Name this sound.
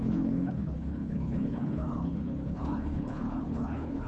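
car engine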